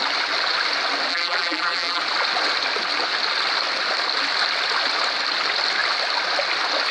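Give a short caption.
Shallow, stone-bedded stream running over rocks and small cascades: a steady rush of flowing water.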